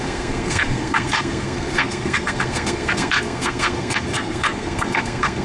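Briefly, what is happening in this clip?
Kitchen knife chopping onion on a plastic cutting board: several runs of quick, sharp taps, over a steady mechanical hum.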